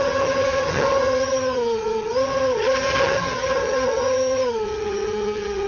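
Flip 260 quadcopter's electric motors and propellers whining, heard through a camera mounted on the quad. The pitch dips briefly several times and settles lower near the end as the throttle changes during acro flying.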